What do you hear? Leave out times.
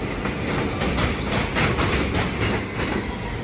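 New York City subway train of stainless-steel cars running along an elevated track and past the platform, wheels clattering over the rail joints.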